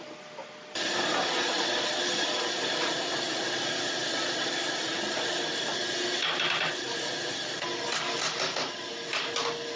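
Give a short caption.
Hammer knocking the glued joints of a pine frame together.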